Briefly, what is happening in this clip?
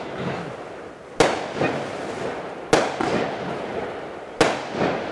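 A 96-shot consumer fireworks cake firing its shots one after another.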